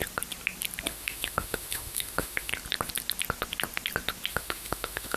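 ASMR mouth sounds: quick wet clicks and smacks of lips and tongue, irregular, several a second.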